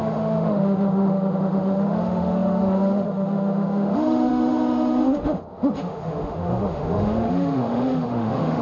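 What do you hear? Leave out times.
FPV racing quadcopter's brushless motors and propellers whining.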